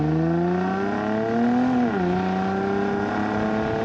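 Nissan 350GT's 3.5-litre V6 accelerating hard, heard from outside at the rear of the car: the revs climb steadily, drop sharply as the automatic gearbox changes up about two seconds in, then climb again.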